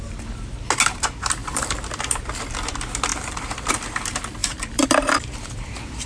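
Scattered light clicks and knocks from working a Big Shot die-cutting machine: setting its cutting plates and metal die, cranking them through, and lifting the die off the cut craft foam. The loudest clicks come a little past halfway.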